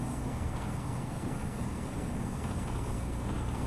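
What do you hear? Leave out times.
Cabin running sound of a Nissan Diesel RM route bus (U-RM210GSN) under way: its 6.9-litre FE6 diesel engine drones steadily, its pitch shifting now and then with the throttle and gears, with a few faint knocks and rattles from the body.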